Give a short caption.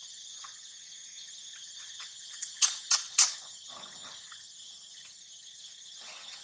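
Steady high-pitched chorus of insects in the trees.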